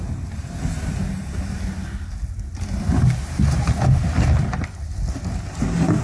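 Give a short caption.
Wind buffeting the microphone throughout.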